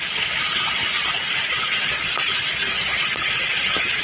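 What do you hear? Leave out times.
Steady rush of water splashing into a fishing pond, with occasional sharp clicks.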